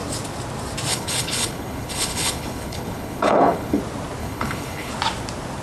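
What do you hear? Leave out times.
Handheld electric rotary tool working a small piece held in the fingers.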